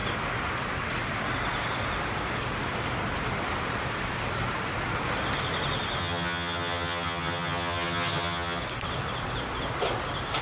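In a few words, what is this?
bird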